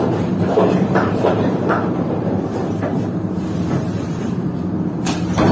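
Plastic spray bottle being handled while misting hanging ferns: a few light knocks and clicks, then a short hiss of spray about four and a half seconds in.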